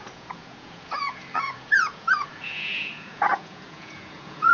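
Young puppy whimpering: a run of short, high whines starting about a second in, then a couple more near the end.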